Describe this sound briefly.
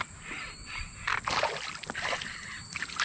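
Scattered clicks and knocks of a smallmouth bass being handled and unhooked in a plastic fishing kayak.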